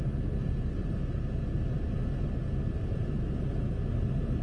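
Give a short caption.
An aircraft in flight, heard as a steady, loud, low drone of engine and airflow.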